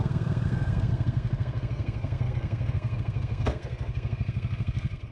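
Royal Enfield Meteor 350 single-cylinder motorcycle engine idling with a steady low putter as the bike comes to a stop, with a single sharp click about three and a half seconds in; the engine sound dies away near the end.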